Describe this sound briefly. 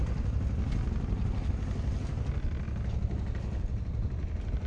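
Wind buffeting the microphone over the rush and splash of the bow wave of a small sailboat under way.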